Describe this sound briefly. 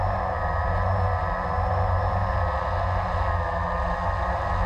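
Blade 350 QX2 quadcopter's four brushless motors and propellers in flight: a steady, loud whine and buzz of several close tones whose pitch wavers slightly with the throttle. It is picked up up close by the camera mounted on the drone.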